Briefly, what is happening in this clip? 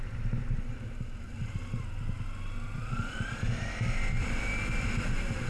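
2008 Kawasaki Ninja 250R's parallel-twin engine running under way.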